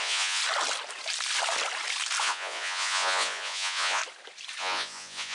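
Rubber boots wading through a muddy puddle, splashing and sloshing with each step, about one step a second, quieter over the last second or so.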